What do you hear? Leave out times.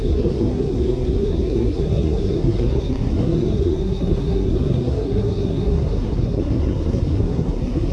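Aprilia Dorsoduro 750's V-twin engine accelerating hard through the gears.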